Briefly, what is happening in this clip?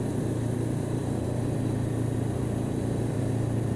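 Honda CB500X's 471 cc parallel-twin engine running steadily under way.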